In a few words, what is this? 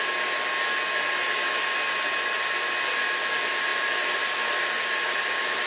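vacuum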